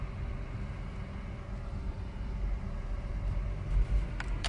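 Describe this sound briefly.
Low, steady rumble of a car's engine and tyres heard from inside the cabin while driving slowly.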